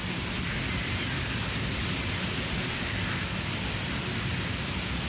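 Steady rushing of wind, an even hiss without gusts or distinct calls.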